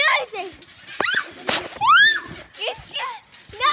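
Children squealing and shouting in rough play, with a few sharp thumps in between.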